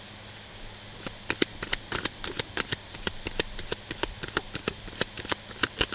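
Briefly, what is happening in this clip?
A deck of oracle cards shuffled and handled in the hands.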